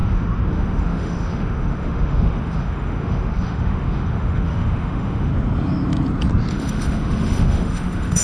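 Steady rushing noise of river water flowing around a kayak, with faint short bird chirps in the first half. A few clicks and a metallic clink near the end.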